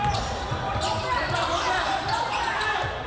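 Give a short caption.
Many spectators talking and shouting in a gymnasium, with a basketball bouncing on the hardwood court during play.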